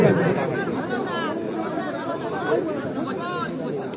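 Spectators' chatter from the crowd around the ground: many overlapping voices, with a raised voice calling out about a second in and again past three seconds.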